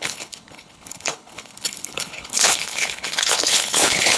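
Clear plastic shrink-wrap crinkling as it is pulled off a deck of cards, in scattered crackles at first, then louder, dense crinkling from a little past halfway.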